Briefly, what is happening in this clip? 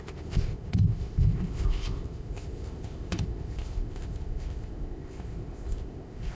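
Basketball trading cards being flipped and slid through the hands one after another, a run of light clicks and paper slaps with a few louder thumps.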